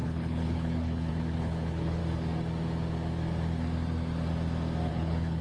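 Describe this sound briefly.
Cessna 180's six-cylinder Continental O-470 engine and propeller running steadily at take-off power through the climb-out, heard from inside the cabin as a loud, even drone.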